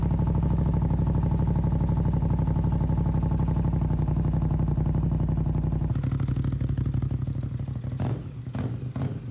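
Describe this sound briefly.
Aprilia RS 660 parallel-twin engine through aftermarket exhausts, loud throughout.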